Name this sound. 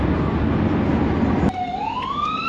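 siren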